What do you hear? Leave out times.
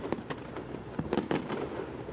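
Aerial fireworks display.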